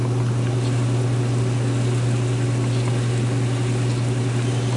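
Steady low electrical hum with a faint even whir, from a Z-scale model train layout as a Tenshodo D51 Mikado steam locomotive pulls a long string of cars around the track.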